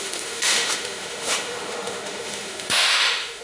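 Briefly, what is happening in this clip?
Oxy-acetylene torch flame hissing steadily with a fast, fine crackle while bronze-welding a steel U-joint to a shifter rod tube, its acetylene carrying liquid flux.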